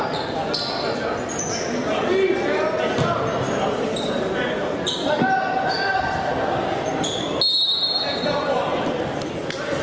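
Basketball game sounds echoing in a gymnasium: spectator voices and chatter, a ball bouncing and sneakers squeaking on the court floor. A short high-pitched tone sounds about seven and a half seconds in.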